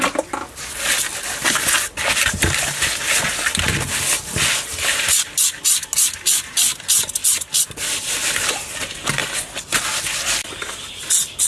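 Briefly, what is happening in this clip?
Hands scrubbing a whole fish with salt in water in a large stainless steel bowl: water sloshing and splashing.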